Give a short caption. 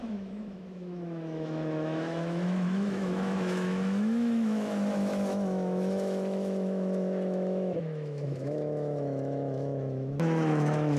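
Ford Fiesta rally cars at full throttle on a gravel stage, the engine note climbing and dropping again and again with gear changes.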